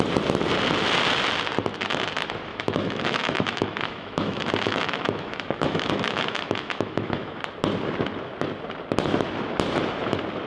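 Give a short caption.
Fireworks display: rockets going up and shells bursting in a rapid, continuous barrage of bangs and crackling, with no pause.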